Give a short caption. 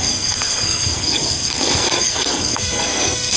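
Night chorus of crickets: a steady, finely pulsing high trill. Scattered light clicks and rustles run through it.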